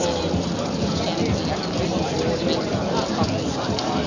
Tankwa Town, Northern Cape, South Africa - The Union Burn
Inner perimeter recording of the art piece Union being burned at Afrikaburn in 2019